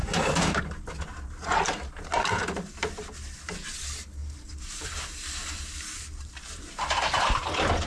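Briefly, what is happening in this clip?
Water running and splashing, with intermittent knocks and clatter of things being handled.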